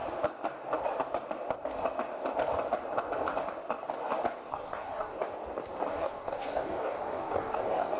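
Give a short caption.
Skateboard wheels rolling fast over concrete pavement close to the microphone: a steady rolling noise with frequent clacks as the wheels cross the joints in the slabs.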